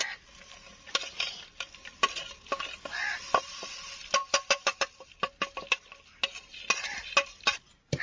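Steel knife tapping and scraping spice seeds across a stainless steel plate into a wooden mortar: a string of sharp metallic clicks, each with a short ring, coming several a second around the middle.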